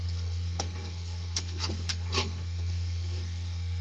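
Spatula stirring onion-tomato masala in a hot pan, with a few sharp clicks of the spatula against the pan over a faint sizzle. A much louder hiss starts near the end.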